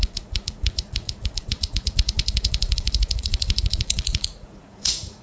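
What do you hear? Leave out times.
Typing on a Haven65 mechanical keyboard with lubed Moyu x XCJZ Snow Grape linear switches, an aluminium plate, no case foam and GMK keycaps.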